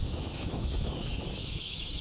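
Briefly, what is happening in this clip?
Go-kart driving at speed on an indoor track, heard from on board. There is a steady high whine that wavers up and down with speed, over a constant low rumble.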